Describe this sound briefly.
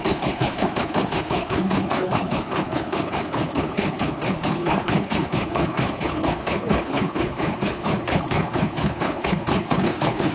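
CNY E960 computerized embroidery machine stitching a test lettering design, its needle running at a fast, even stitch rhythm as the hoop carriage moves the fabric under it.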